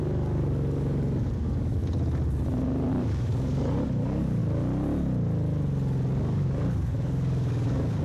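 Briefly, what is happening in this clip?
New Arctic Cat ATV engine, in its break-in period, heard loud from the handlebars while riding, its pitch rising and falling again and again with the throttle.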